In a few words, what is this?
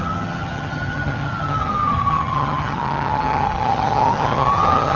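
siren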